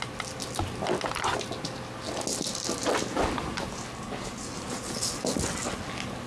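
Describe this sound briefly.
Cat toys being handled on a carpet: many small clicks, rattles and crinkling.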